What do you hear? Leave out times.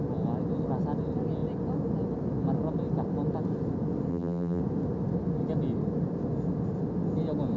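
Steady roar of a jet airliner's cabin in cruise flight, engine and airflow noise heavy in the low end. Faint voices murmur under it at times.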